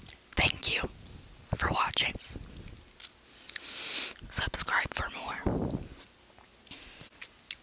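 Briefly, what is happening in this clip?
Close-up whispering mixed with wet mouth clicks and lip smacks as fingers sticky with orange juice are licked.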